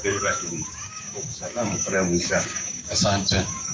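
Voices of a gathered crowd, loudest a little after three seconds in, over a steady high-pitched whine.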